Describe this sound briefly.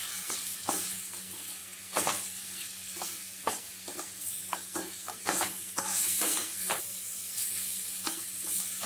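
A perforated steel spatula stirs and scrapes a thick masala paste around a stainless steel kadai, in many quick irregular metal-on-metal scrapes and clinks. Under them runs a light sizzle as the freshly added pav bhaji masala fries into the onion-tomato base, with a steady low hum beneath.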